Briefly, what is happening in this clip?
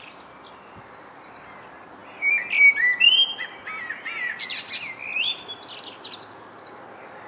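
Male common blackbird singing.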